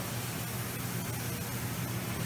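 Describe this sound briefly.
Onions and noodles sizzling on a hot flat-top griddle at a Mongolian barbecue station: a steady frying hiss over a steady low hum.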